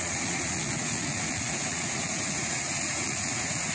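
Shallow rocky stream flowing over stones: a steady rush of water, with an even high hiss above it.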